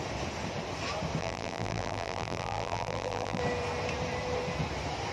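Steady rumble and rattle of a passenger train carriage running on the rails, heard from inside the compartment, with small knocks throughout and a faint held tone about three and a half seconds in.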